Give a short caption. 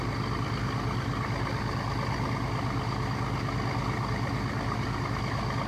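A motor boat's engines running steadily underway, a deep, even drone with a fast pulse, with water rushing along the hull from the bow wave.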